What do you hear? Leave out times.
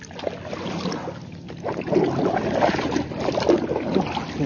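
A wooden paddle dipping and pulling through the water as a small wooden boat is paddled, with water sloshing and splashing around the blade and hull. The sound swells and falls with the strokes.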